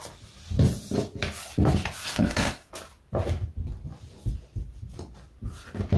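Tarot cards being handled on a tabletop, gathered up and slid across the surface: a string of short, irregular rustles, slides and light taps.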